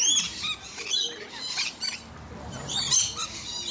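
Rainbow lorikeets screeching: a series of short, shrill, high-pitched calls, loudest about three seconds in.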